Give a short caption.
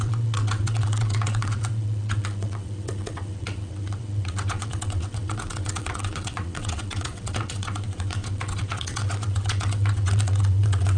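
Typing on a Keychron K3 low-profile mechanical keyboard with stock, unlubed brown (tactile) switches.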